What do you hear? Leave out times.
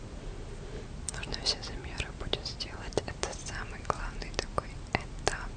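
A woman whispering close to the microphone, with many small sharp clicks scattered through the whispers.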